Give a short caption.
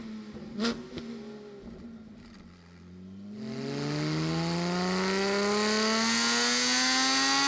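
Porsche 718 GT4's naturally aspirated 4.0-litre flat-six, fitted with SOUL competition headers and over-axle pipes, doing wide-open-throttle dyno pulls.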